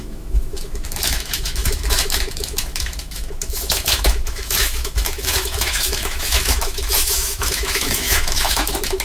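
Foil wrapper of a Panini Contenders basketball card pack being torn open and crinkled in gloved hands, a dense run of crackling rustles that fades near the end.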